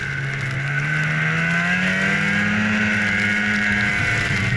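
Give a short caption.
Snowmobile engine running while riding.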